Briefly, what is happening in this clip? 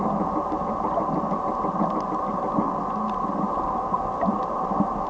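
Steady mechanical hum made of several steady tones, with a few faint, scattered clicks.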